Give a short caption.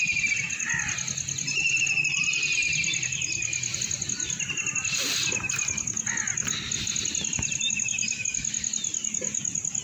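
Outdoor animal sounds: insects keep up a steady high trill.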